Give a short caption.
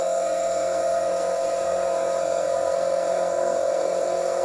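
Air compressor and gravity-feed spray gun running steadily: a loud, even hum with an airy hiss as the gun sprays wood finish.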